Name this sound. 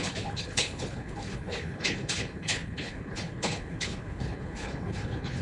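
knob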